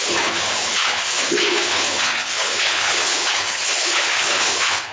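A brush scrubbing the inside of a brewery tank during cleaning: a dense hissing, rushing noise that pulses with the strokes about three times a second, stopping abruptly near the end.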